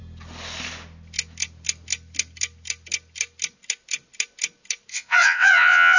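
A clock ticking evenly, about five ticks a second, after a short soft whoosh. It gives way to a loud rooster crow, and a second crow begins near the end.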